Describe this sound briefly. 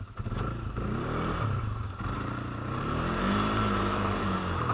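Can-Am ATV engine revving up and down over and over as the quad is ridden across rough, snowy, muddy ground, with knocks and rattles from the machine.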